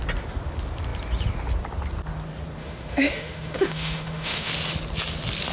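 Molten lead poured from a cast-iron skillet into a steel muffin tin, with a few short clinks and a spell of hissing scrape from about three and a half seconds in, over a steady low rumble of wind on the microphone.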